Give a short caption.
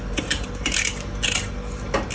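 Small kitchen knife scraping and cutting the skin off a knobbly Jerusalem artichoke against a wooden cutting board.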